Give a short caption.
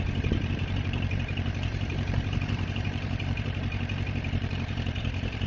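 Allis-Chalmers C farm tractor's four-cylinder gasoline engine running steadily at idle after a hand-crank start.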